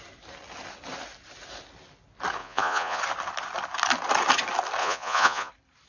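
Paper food wrappers and packaging rustling and crinkling as they are handled, faint at first and louder from a couple of seconds in, then stopping abruptly just before the end.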